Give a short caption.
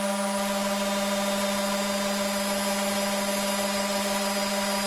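Makita random orbital sander running steadily with a 240-grit disc on plywood, a constant motor hum with the rub of paper on wood.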